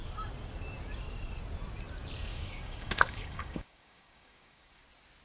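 Outdoor ambience at the water's edge: a low steady rumble with a few faint bird calls, and a sharp click a little under three seconds in. About half a second later the sound cuts off abruptly to near silence.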